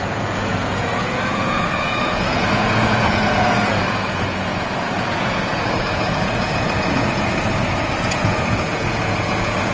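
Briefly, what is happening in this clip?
Tractor engine running under load while it powers a hydraulic tipping trailer, with the engine note rising and falling a few times as sugar beet slides out onto a heap.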